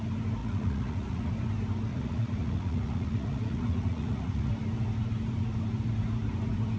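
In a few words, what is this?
machine hum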